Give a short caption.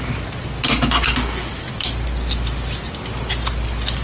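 Hard plastic parts of a FansProject Tailclub transforming robot figure clicking and knocking as the toy is folded and handled.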